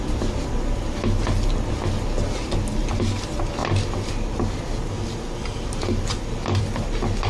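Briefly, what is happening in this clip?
Hands kneading pumpkin dough in a bowl: irregular soft taps and knocks of fingers and dough against the bowl, a few of them sharper.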